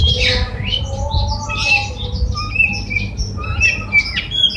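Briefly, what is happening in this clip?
Caged Oriental magpie-robin (kacer) singing: a long run of varied phrases in short bursts with brief pauses between them. A few low rumbles sit underneath.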